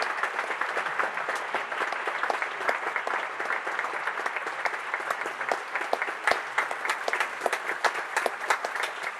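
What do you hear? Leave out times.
Audience applauding, starting all at once.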